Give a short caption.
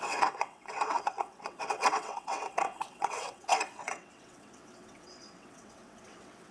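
A light bulb being turned by hand in a desk lamp's socket.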